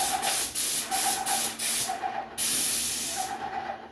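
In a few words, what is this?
paint sprayer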